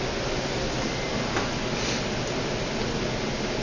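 Steady, even background hiss of a small room, with no distinct sound events.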